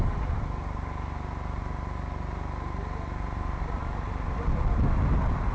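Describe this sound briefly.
Wind buffeting the microphone, a gusty low rumble that rises and falls, with a thin steady whine over it.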